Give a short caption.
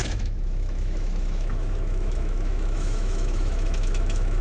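Cummins NTC400 inline-six diesel engine idling steadily with a low, even drone.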